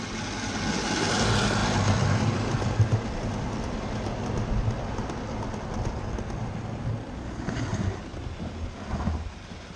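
Model train running on the raised garden railway, its wheels rumbling on the metal rails, getting louder as it nears the track-level camera and easing off as it passes.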